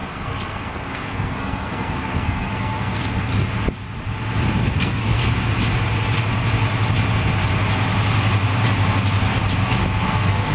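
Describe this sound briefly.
A Class 55 Deltic diesel-electric locomotive approaches slowly and draws alongside, its Napier Deltic two-stroke engines making a steady low drone.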